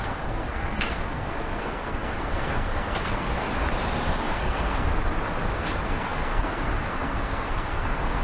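Road traffic noise: a steady, loud rush of cars passing close by, swelling slightly midway through.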